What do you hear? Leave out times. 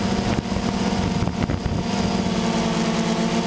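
DJI Phantom 2 quadcopter's electric motors and propellers buzzing, picked up by the GoPro slung beneath it, the pitch shifting in steps as the drone manoeuvres.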